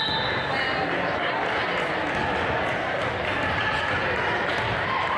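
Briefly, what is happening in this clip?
Basketball game in a gym: spectators talking and a basketball dribbling on the hardwood floor.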